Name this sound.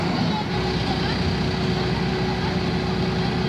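skid-steer loader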